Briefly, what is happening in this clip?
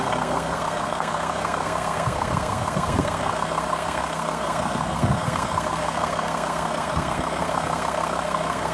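Game-drive vehicle's engine idling steadily.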